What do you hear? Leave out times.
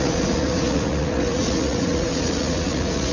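Dog food forming machine and conveyor line running: a steady mechanical drone with a constant humming tone.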